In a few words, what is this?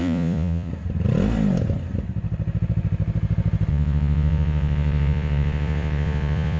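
motorcycle engine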